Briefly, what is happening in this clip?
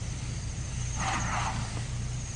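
Steady chorus of insects, a high pulsing buzz, over a low steady hum.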